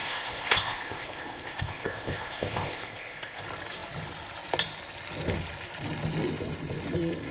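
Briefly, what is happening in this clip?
Food sizzling in hot oil in a cooking pot as it is stirred with a spoon, the spoon clinking sharply against the pot several times.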